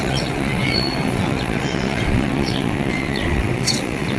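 Birds giving short, high chirps several times, over a steady low rushing background.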